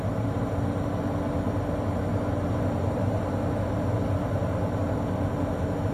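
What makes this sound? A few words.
truck engine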